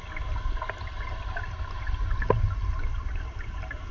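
Underwater sound picked up by a camera on the fishing line: a steady low rush of water, with scattered small pops and clicks and one louder knock about halfway through. A faint steady high hum runs underneath.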